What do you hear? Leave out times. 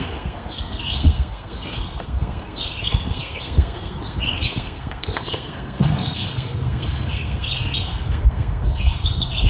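Wild songbirds chirping over and over in short, quick calls, over a steady low rumble with a few louder low thumps.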